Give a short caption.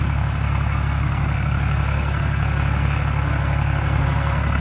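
John Deere 5300 tractor's three-cylinder diesel engine running steadily.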